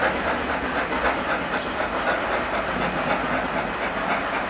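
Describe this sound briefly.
Steam locomotive hauling a train past, a quick even beat of exhaust and running gear over the low rumble of the wheels on the rails.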